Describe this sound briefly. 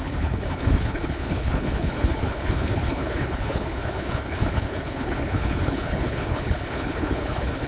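GM pickup truck's engine idling steadily, heard from inside the cab with the A/C blower running.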